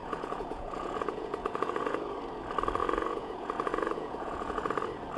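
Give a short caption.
Two-stroke single-cylinder engine of a Yamaha V80 fitted with a Kawasaki Ninja R cylinder block and head, running on the road, its note rising and falling as the throttle is opened and eased.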